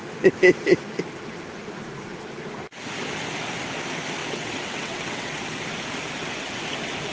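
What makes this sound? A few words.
waterfall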